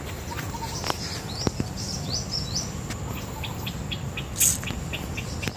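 Small birds chirping outdoors: a run of short rising high notes, then a quick series of short chirps about four a second, with one louder call near the end, over a steady low background rumble.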